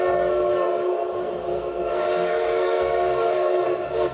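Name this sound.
train horn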